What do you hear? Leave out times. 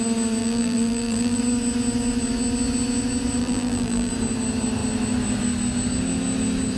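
TBS Discovery quadcopter's electric motors and 9.5-inch Graupner propellers whining at a steady pitch, heard from the GoPro mounted on the frame. The pitch wavers slightly, and a thin steady high tone sits over it.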